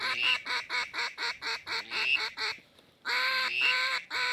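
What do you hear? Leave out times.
A large flock of waterfowl calling in a dense, continuous chorus of rapid overlapping calls.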